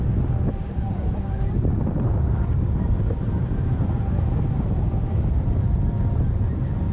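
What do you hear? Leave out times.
Wind buffeting the microphone of a camera on a moving bicycle, a steady low rumble.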